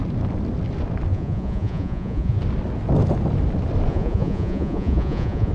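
Continuous low rumble of a high-rise tower collapsing in a controlled explosive demolition, debris falling and dust billowing, swelling louder about three seconds in.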